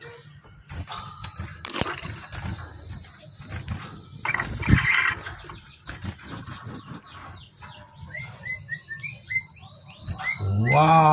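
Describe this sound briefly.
Cinereous tits (gelatik batu) calling in a cage: repeated high, thin chirps, with spells of lower chirping, over scattered knocks and scrapes from the wooden nest box being handled and opened.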